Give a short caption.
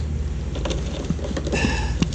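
Light, irregular taps and clicks of bottles and containers being handled while the compass liquid is mixed, over a steady low hum.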